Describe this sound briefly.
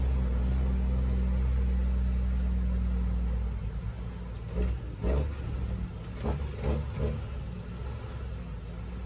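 Cummins M11 Select Plus inline-six diesel of a Freightliner FLD heard from inside the cab, pulling through the gears of an 18-speed transmission, its low engine note dropping and rising again with each shift.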